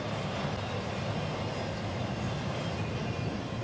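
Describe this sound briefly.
Double-stack container well cars of a freight train rolling past close by, their steel wheels running steadily over the rails.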